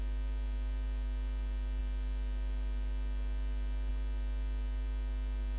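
Steady electrical mains hum in the recording: a constant low hum with a row of fainter, higher steady tones above it, unchanging throughout.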